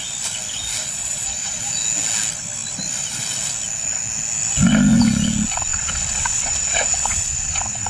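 A lion gives one short low growl about four and a half seconds in, lasting about a second, over a faint background with scattered small clicks.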